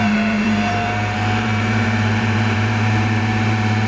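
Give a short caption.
Flatbed tow truck's winch reeling in its cable under power.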